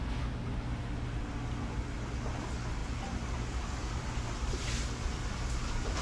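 Steady rush of aerated water with a low pump hum from live-seafood tanks.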